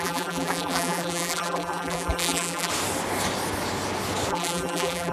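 Chalkboard being wiped with a duster: steady rubbing and scraping, with a louder bump and a sharp knock near the end.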